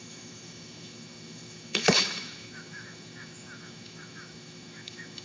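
Arrow striking a block archery target: a single sharp thwack about two seconds in.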